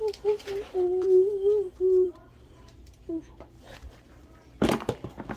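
A young girl humming a short tune for about two seconds, on a fairly even pitch with small wobbles. A brief sharp knock near the end.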